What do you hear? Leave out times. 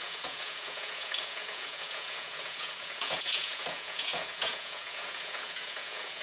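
Sliced hog testicles frying in hot oil in an electric deep fryer.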